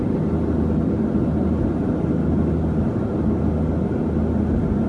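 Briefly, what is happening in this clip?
Let L-410 Turbolet's twin turboprop engines and propellers running steadily, heard from inside the cockpit.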